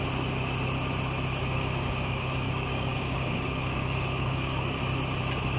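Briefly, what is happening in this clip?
Diesel engine of a farm machine idling steadily with a constant low hum, unchanging throughout.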